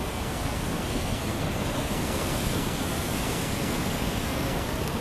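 Whitewater rapids of the Coquihalla River rushing through a narrow rock gorge: a steady, loud rush of water.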